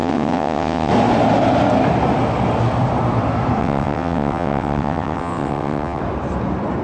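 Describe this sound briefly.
Road traffic on a busy city street: a vehicle passes close.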